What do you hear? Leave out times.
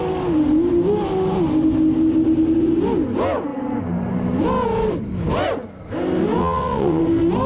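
FPV racing quadcopter's brushless motors and propellers whining in flight, the pitch constantly rising and falling with the throttle.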